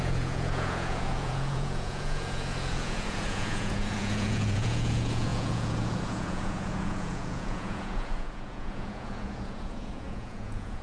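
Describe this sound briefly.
A car driving past on the street.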